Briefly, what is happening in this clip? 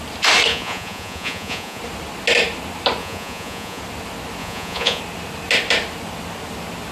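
Irregular sharp clicks and clacks from a slow-moving HO scale model train.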